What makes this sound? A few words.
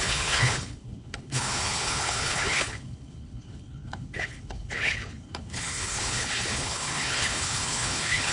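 RC truck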